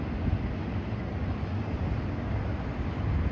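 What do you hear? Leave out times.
Double-stack intermodal freight train rolling past on a curve, its well cars making a steady rumble of wheels on rail. Wheel flanges squeal against the curved rail.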